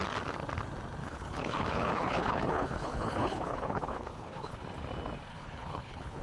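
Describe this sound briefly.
Ride noise from a moving motorcycle: wind rushing over the microphone in surges, over the bike's engine and passing road traffic.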